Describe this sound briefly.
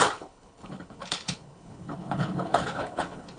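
Plastic toy train engine and figure being handled and pushed along: a string of hard-plastic clicks, knocks and rattles.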